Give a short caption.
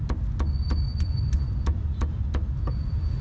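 Cleaver chopping meat on a wooden block.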